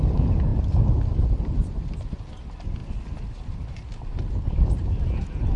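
Outdoor wind rumble on the microphone, with footsteps on stone steps and indistinct voices, easing a little in the middle.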